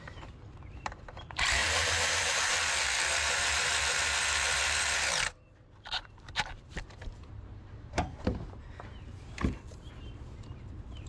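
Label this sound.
cordless ratchet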